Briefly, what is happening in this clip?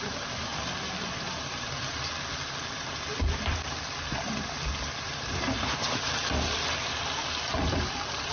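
Mackerel fillets and eggplant wedges frying in oil in a frying pan: a steady sizzling hiss.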